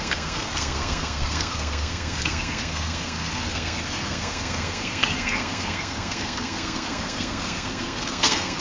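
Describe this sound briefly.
A steady hiss of background noise.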